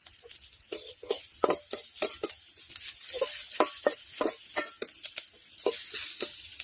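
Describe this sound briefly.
Sliced onions sizzling in hot oil in a metal karahi, with a metal spatula scraping and knocking against the pan in irregular strokes as they are stirred.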